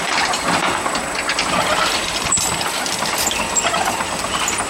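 Railway level-crossing boom barrier lifting, with irregular clicks and knocks from its mechanism over a low steady background.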